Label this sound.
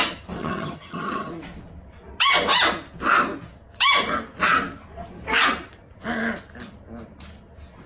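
puppy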